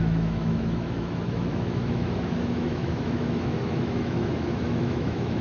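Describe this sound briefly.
Steady loud drone of running power-plant generator sets, with a low mechanical hum and a steady tone that holds through.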